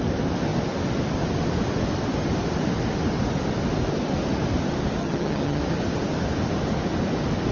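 Steady rush of river water pouring over a low dam spillway.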